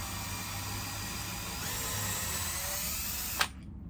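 Cordless drill running steadily, spinning a cut-off Allen key used as a hex bit on the sensor's bolts. It stops with a click about three and a half seconds in.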